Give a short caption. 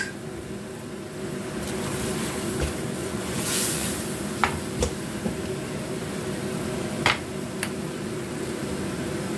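Shrimp and cucumber sizzling in a stainless steel wok over a steady low hum.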